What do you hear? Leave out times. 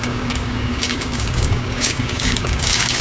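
Close-miked paper burger wrapper crinkling.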